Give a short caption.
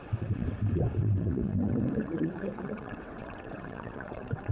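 Scuba diver breathing through a regulator underwater.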